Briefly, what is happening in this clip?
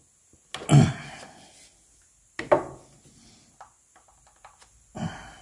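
Wooden knocks as a tenoned rail is fitted into its mortise and the pieces are handled on a metal saw table.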